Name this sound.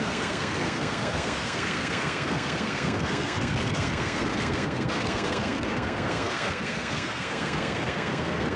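wind noise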